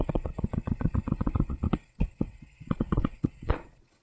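Stylus tapping on a tablet while drawing dashed lines: a rapid run of light ticks, about ten a second, thinning out after two seconds.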